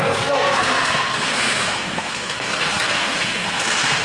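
Ice hockey rink din during play: a steady scraping hiss of skates on the ice with a few sharp clicks, and voices shouting in the first second or so.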